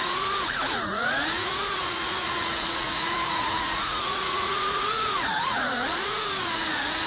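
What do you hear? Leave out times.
FPV quadcopter's brushless motors and propellers whining loudly and continuously, heard from the drone's onboard camera.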